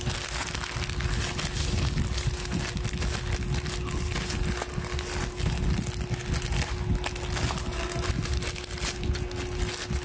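Plastic courier mailer bag crinkling and crackling as it is handled and opened, over a steady low hum.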